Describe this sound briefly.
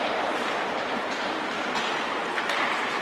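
Loud, steady din of an ice hockey arena during play, with the wash of crowd and on-ice noise echoing in the rink and a few sharp clacks of sticks or puck.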